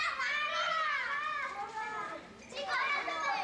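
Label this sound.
children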